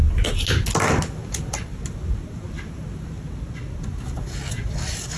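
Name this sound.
pen on paper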